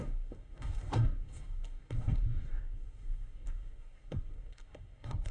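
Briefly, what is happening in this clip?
A taped cardboard case being slit open with a blade and the cardboard torn and handled, making irregular sharp clicks and short scraping, tearing noises.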